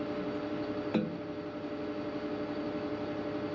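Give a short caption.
Steady drone of the combination tanker truck's engine and pump running.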